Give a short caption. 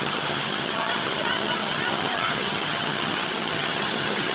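Water of a stream rushing steadily over rocks, a constant loud hiss with no pauses.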